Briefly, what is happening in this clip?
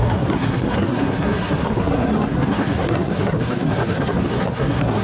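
Wind buffeting a microphone held outside a moving passenger train coach, over the steady rumble of the coach's wheels on the rails.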